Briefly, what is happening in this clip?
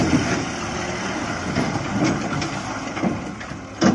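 Small stones and gravel crunching and rattling as a toy backhoe loader's bucket scoops into a stone pile.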